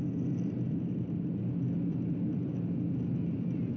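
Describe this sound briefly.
Steady cabin noise of a Boeing 737-800 in flight, heard from a window seat over the wing: a deep, even rumble of the CFM56-7B turbofan engines and airflow. It begins abruptly a moment in and stays level.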